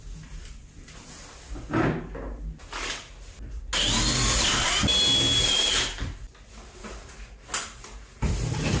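A power drill runs for about two seconds, starting about three and a half seconds in, with a motor whine that bends and then holds steady. Short knocks and rustles of the work on the wall fixtures come before and after it.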